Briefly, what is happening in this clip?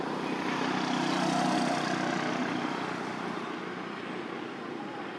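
Outdoor background of road traffic.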